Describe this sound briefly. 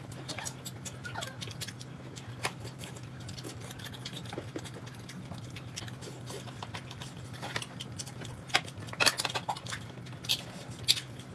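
People eating: chewing with scattered clicks and knocks of chopsticks and tableware.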